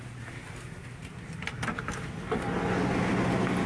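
A door being opened by hand: a few sharp clicks and knocks of the latch and handle, then a steady hum grows louder as the door swings open.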